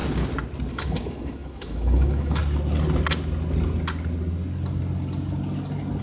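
Vehicle engine running as it drives slowly along a rough dirt track, a steady low hum that grows stronger about one and a half seconds in, with scattered sharp clicks and knocks as the vehicle jolts over the ruts.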